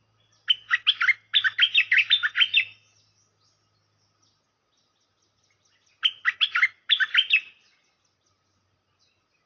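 Stripe-throated bulbul singing two bursts of quick, loud, falling whistled notes: about ten notes in the first, then after a pause of about three seconds a shorter burst of about seven.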